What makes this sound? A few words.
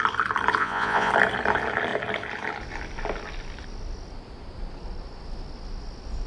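pouring coffee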